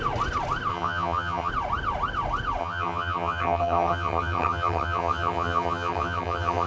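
Police siren in its fast yelp mode, rising and falling about four times a second, heard from inside the patrol car's cabin over a low engine rumble. A short steady beep sounds about halfway through.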